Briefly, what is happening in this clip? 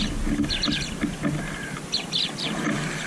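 Small songbirds feeding on seed on snow, giving many short, high chirps.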